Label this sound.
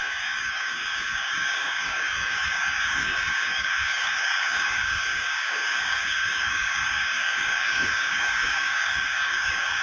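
electronic buzz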